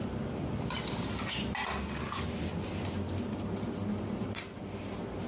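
A steel spoon knocking against a saucepan about five times, sharp clicks, as cooked rice is scraped off it into carrot purée.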